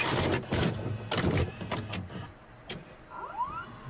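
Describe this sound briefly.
Video-cassette recorder tape mechanism.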